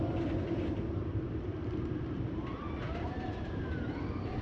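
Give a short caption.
Iron Gwazi hybrid wood-and-steel roller coaster train running through its course, a steady rumble. Riders' screams rise and fall over it again and again.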